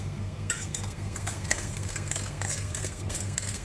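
Wire whisk beating yogurt in a stainless steel bowl: quick, irregular clicks and scrapes of the wires against the metal, over a low steady hum.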